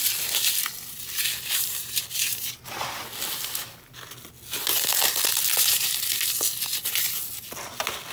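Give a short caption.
Hands crushing and rubbing dry floral foam dusted with baby powder and gym chalk: crisp crackling and crunching in bursts, with short pauses between handfuls.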